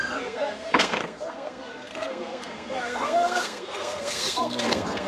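Voices talking throughout, with a sharp knock about a second in. Near the end comes a short rushing hiss as dry jasmine rice is poured into a stainless steel bowl.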